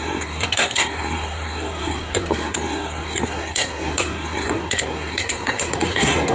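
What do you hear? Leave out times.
Steel utensils clinking and scraping against a steel plate and bowl as crushed seeds are tipped out and stirred into minced meat. There are scattered single clicks.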